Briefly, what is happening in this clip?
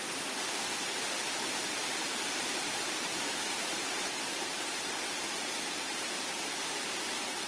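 Small forest waterfall pouring into a plunge pool: a steady rush of falling water.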